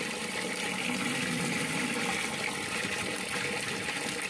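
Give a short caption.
A stream of water pouring into a plastic tub of standing water, splashing and churning up bubbles.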